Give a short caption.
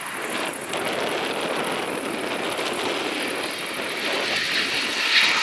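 Boeing 777's twin GE90 jet engines on landing: a steady jet rush on short final.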